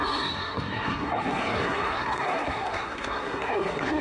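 Live indoor basketball play: a basketball bouncing on a hardwood gym floor as it is dribbled, with voices calling out over it. A short knock comes just past a second in.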